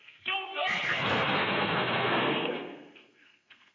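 Police rifle fired in a rapid string of shots, heard through a body-camera recording in a hotel hallway; the reports run together into about two seconds of loud noise that starts about a second in and fades away. A short shout-like sound comes just before the shots.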